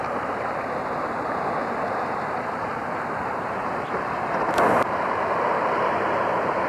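Steady rush of wind and vehicle rumble on a camcorder microphone, filmed from a car on a dirt track. A short thump comes about four and a half seconds in.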